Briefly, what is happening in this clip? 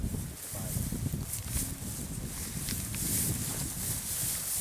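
Footsteps swishing through tall dry grass, with irregular rustling of grass and clothing and occasional low rumbles.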